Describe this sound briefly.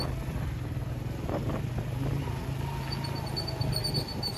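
Motorcycle engine running steadily while riding.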